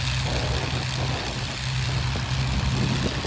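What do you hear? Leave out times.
Avro Lancaster bomber's Rolls-Royce Merlin V12 piston engines running at idle, a steady low drone.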